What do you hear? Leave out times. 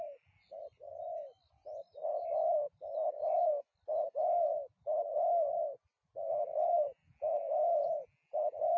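Spotted dove cooing.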